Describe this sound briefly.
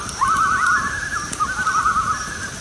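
Several common loons calling together, their quavering tremolo calls overlapping one another without a break.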